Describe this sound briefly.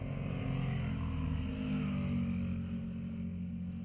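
Small single-cylinder motorcycle engines at full throttle in a drag race: first heard on board the ported, high-compression Suzuki Raider 150 Fi, its note climbing steadily through a gear.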